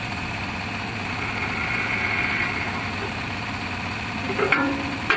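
JCB backhoe loader's diesel engine idling steadily, with a higher whine swelling briefly about two seconds in and a couple of short clicks near the end.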